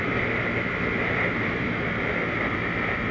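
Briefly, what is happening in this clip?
Comet GTR250 motorcycle's V-twin engine running at road speed, with steady wind noise over the microphone.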